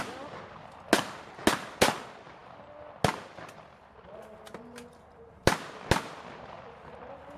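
Shotgun shots at clay targets: about seven sharp reports, two of them quick pairs about half a second apart, with fainter, more distant shots between.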